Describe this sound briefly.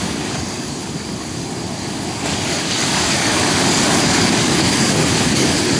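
Sea surf breaking and washing onto a beach.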